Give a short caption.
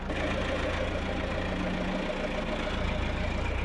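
Diesel engine of a farm loader running while it shuttles forwards and reverse stacking bales.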